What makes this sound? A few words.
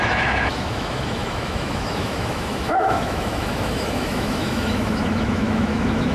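train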